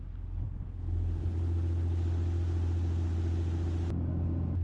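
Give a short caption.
Engine of a fishing boat under way running with a steady low drone, with water rushing past the hull and wind buffeting the microphone.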